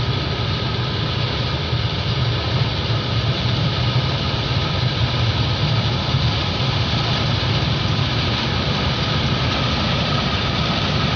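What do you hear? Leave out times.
8070 combine harvester running steadily while harvesting rice: an even engine and machinery hum that grows slightly louder as the machine comes closer.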